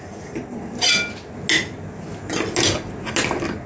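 Metal spoons clinking and scraping against plates and stainless steel dishes as food is served. There are about five sharp clinks, each with a short ring, spaced roughly a second apart.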